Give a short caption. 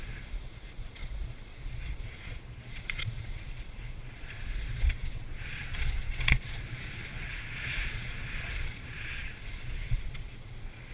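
Skis turning through soft off-piste snow.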